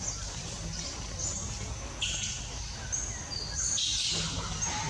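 Birds chirping in short high calls, the clearest about two and three and a half seconds in, over a steady low outdoor rumble.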